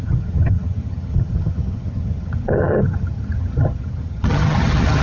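Low thumps and knocks from a clear-bottomed canoe on the water, with a short hissing splash about two and a half seconds in. A bit before the end it changes to a steady rush of churning water and wind behind a motorboat.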